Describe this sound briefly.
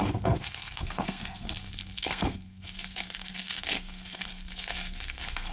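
Bubble wrap being slit with a knife and pulled open by hand.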